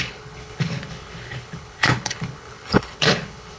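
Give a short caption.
A few light, separate clicks and small knocks, about four spread out with faint rustling between them.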